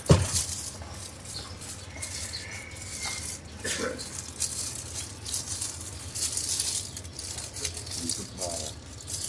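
Plastic sheeting and banana leaves crinkling and rustling as sticky rice and dried shrimp are scooped by gloved hands and wrapped in the leaf, with scattered small clicks and one sharp knock about half a second in.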